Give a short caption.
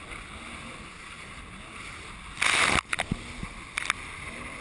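Jet ski running at speed through choppy sea, its engine pitch rising and falling with the throttle. Spray and chop slap against the hull in several loud bursts.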